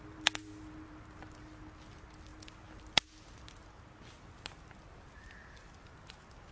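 Wood fire burning in a metal pot, crackling with a few sharp pops, the loudest about three seconds in.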